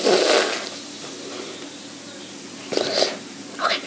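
A boy whispering in short breathy bursts: one longer burst at the start, then two brief ones about three seconds in and near the end.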